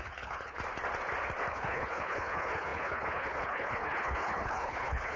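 A large audience applauding steadily, the clapping cutting in suddenly at the start.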